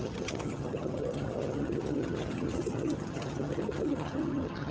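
Feral pigeons cooing: several low coos that rise and fall in pitch, repeated from about half a second in, from a flock feeding on grain.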